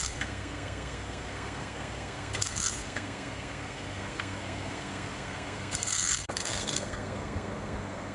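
MIG welding on car-body sheet steel: four short bursts of arc crackle, each about half a second long and roughly three seconds apart, laying stitch welds along the pillar-to-sill seam. A steady low hum runs underneath.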